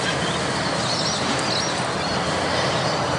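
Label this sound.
ambience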